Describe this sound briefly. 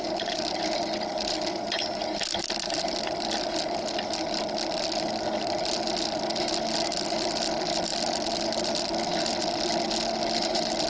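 Bicycle rolling on asphalt.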